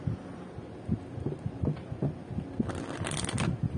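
A deck of oracle cards being handled and shuffled by hand. For the first few seconds there are soft, dull taps as the deck is knocked and squared, then about three seconds in a short rustle of cards being shuffled.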